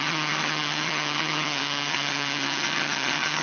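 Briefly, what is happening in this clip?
A few short knocks.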